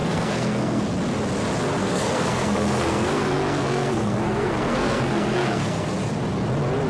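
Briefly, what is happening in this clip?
Formula 1 stock car engines running on the track, a continuous engine sound whose pitch wavers up and down as the cars lap.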